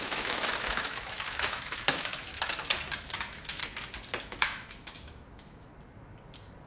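Crackling, fizzing noise full of small sharp clicks, which dies away after about five seconds and leaves only a few faint ticks.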